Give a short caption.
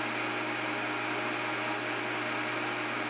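Small benchtop metal lathe running steadily, turning a 3/8-inch mild steel rod with light cuts.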